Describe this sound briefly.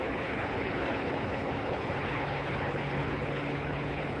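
Airliner turbofan engines running.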